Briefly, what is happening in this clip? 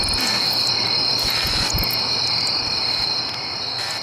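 Steady high chirring like crickets.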